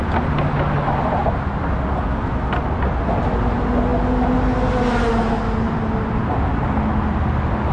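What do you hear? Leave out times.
Steady traffic noise and low wind rumble heard from a bicycle riding over a wooden-plank bridge walkway, with scattered clicks and rattles.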